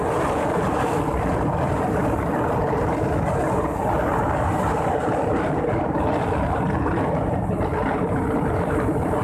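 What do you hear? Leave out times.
Rough sea surf breaking and washing in continuously, with wind buffeting the microphone in a low rumble.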